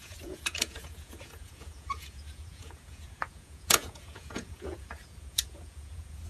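Scattered faint clicks and taps of a spanner and gloved hands working on a Honda Dio scooter's carburetor mounting, with one sharper metallic click about three and a half seconds in.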